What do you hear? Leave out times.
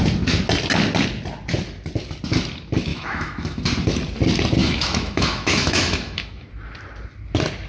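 Paintball markers firing in scattered sharp pops, some in quick pairs.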